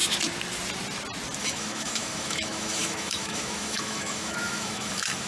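Mostly quiet, with a handful of brief separate clicks, the clearest about a second before the end, from a child's spincast fishing reel being handled; a faint steady low hum runs underneath.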